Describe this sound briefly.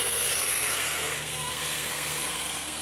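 Electric MST 2.0 rear-wheel-drive RC drift car running and sliding on concrete.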